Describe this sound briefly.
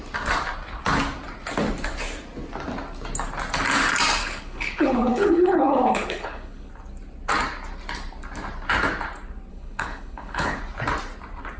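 Plastic dog treat puzzle clacking on a hardwood floor as a dog noses and paws at its lids and sliding pieces: an irregular string of sharp clicks and knocks.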